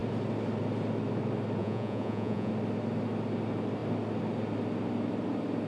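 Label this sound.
cat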